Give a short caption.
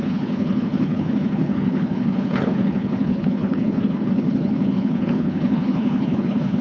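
V8 dirt-track stock car engines running slowly in a steady low rumble.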